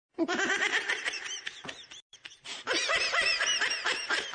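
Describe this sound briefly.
High-pitched, fast-pulsing laughter in about six bouts, each broken off by a short dead-silent gap: a laugh track cut in over the footage.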